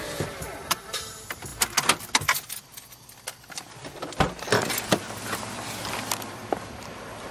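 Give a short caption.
Scattered clicks, rattles and knocks from a handheld camera being handled inside a car, over a steady low hum of a vehicle.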